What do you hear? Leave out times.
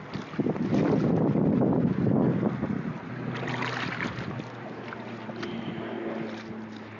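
Fast-flowing river water rushing.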